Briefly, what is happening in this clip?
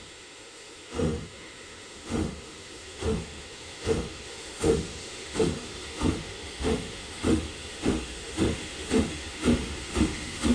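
Austerity 0-6-0 saddle-tank steam locomotive starting a train away: a burst of steam hiss.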